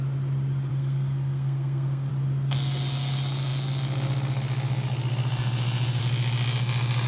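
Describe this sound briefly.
TIG welding arc on a metal tube: a steady low hum.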